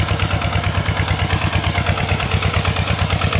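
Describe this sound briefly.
Hand tractor's Kubota RT140 Plus single-cylinder diesel engine running steadily with a fast, even firing beat.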